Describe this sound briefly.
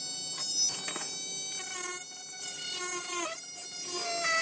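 A few light clicks of handling.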